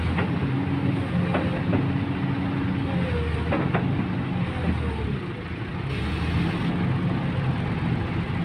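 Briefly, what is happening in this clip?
XCMG XE215C hydraulic excavator's diesel engine running under load as it digs and swings.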